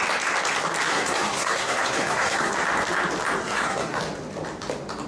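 Audience applauding with many hands clapping, the clapping dying away over the last second or so.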